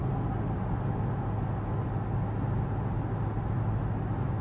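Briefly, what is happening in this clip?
Ford Mustang driving at highway speed, heard from inside the cabin.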